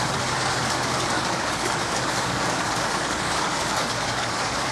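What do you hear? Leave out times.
Light rain falling as a steady, even hiss.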